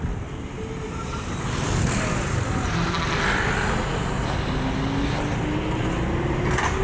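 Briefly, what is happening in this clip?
Motorcycle riding on a road: a steady engine rumble with wind buffeting the microphone.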